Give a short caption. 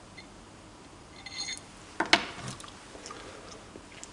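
Steel parts of a line boring bar being handled: light metallic clicks and clinks with a short ring.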